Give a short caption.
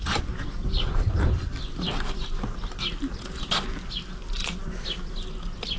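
A knife cutting and the hide being pulled away as a hanging goat carcass is skinned: scattered sharp cuts and rips.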